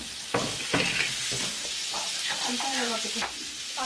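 Forks and ceramic serving dishes clinking against each other and the glass-topped table as pasta is served, several sharp clinks in the first second and a half, over a light background hiss. A few brief voices follow about two seconds in.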